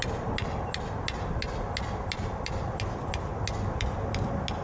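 Small hand hammer tapping a garden gate stake into the ground: a steady, even run of short, sharp strikes, about three a second.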